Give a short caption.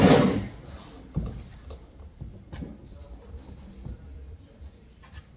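A hand tool scraping and clicking against a car tail light housing as parts are pried out of it: two sharp clicks.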